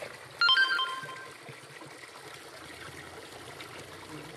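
Water pouring from a pipe spout, splashing over a person's soapy head and hands and into a plastic basin below. About half a second in, a brief high ringing sound cuts in and fades within a second; it is the loudest thing here.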